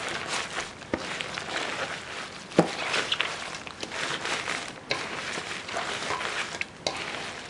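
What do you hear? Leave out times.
Gloved hands tossing and squishing small green onions (jjokpa) coated in thick red pepper seasoning in a stainless steel bowl. The handling makes an uneven rustling broken by a few sharp knocks.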